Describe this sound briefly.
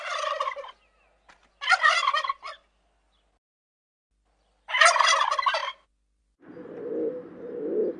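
Animal calls.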